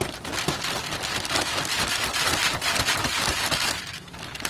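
Dry cat kibble pouring from its bag into a plastic jar: a steady rattle of many small pellets hitting the jar and each other, which thins out about four seconds in.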